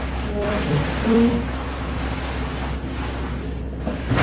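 A fresh banana leaf rustling and rubbing as it is pulled over a gas cooker's burner to wilt it soft and pliable, the rustle swelling and dipping, over a low steady hum.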